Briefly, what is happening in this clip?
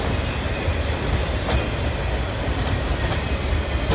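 Freight train cars, autoracks and a tank car, rolling past close by: a steady, loud, low rumble with wheels clicking over rail joints.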